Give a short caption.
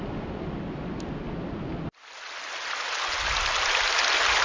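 Small woodland stream spilling over a mossy log into a pool.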